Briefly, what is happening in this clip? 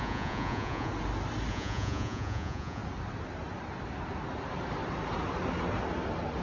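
City street traffic: a steady rumble of passing vehicles that swells several times as they go by.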